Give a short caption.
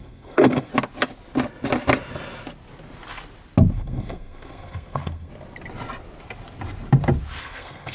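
Hand-handling sounds on a wooden board table: scattered knocks and clunks as a vacuum flask and a cup are picked up and set down.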